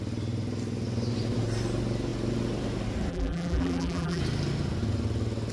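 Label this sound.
motorcycle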